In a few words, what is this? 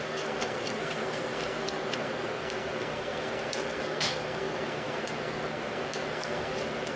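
steel parts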